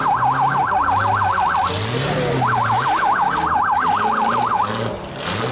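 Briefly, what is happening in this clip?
Off-road race buggy engines revving as they climb through dirt and snow.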